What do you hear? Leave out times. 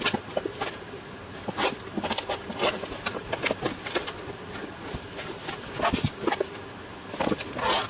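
Irregular rustling of cotton fabric and cotton batting being handled and smoothed on a cutting mat, with scattered light taps and knocks as tools are picked up and set down.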